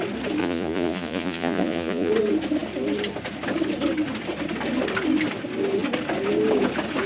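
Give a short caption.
A loft of domestic gola pigeons cooing together: many overlapping, repeated rise-and-fall coos.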